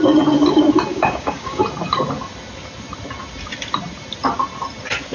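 Scattered light clinks and taps of brown glass beer bottles as a bottling wand on siphon tubing is moved into a bottle to fill it with beer.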